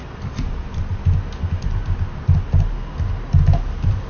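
Computer keyboard typing: an irregular run of key clicks, each with a low thud, starting about half a second in as an IP address is typed.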